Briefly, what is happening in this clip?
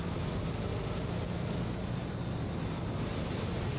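Go-kart engine running hard on track, its note shifting a little up and down with the throttle, over a steady rush of noise from an onboard camera.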